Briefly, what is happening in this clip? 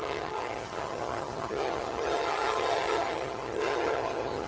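Diesel locomotive's air horn sounding in several long blasts as the train approaches.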